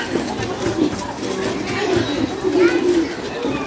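Low cooing of a pigeon, with faint voices in the background.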